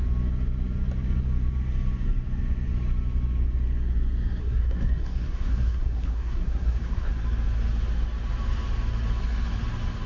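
Camper van driving along, its engine and road noise making a steady low drone.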